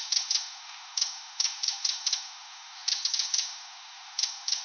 Sound effects > Animals
birds eurasian wren alarm close3
Eurasian wren bird singing
nature, birds, wren, birdsong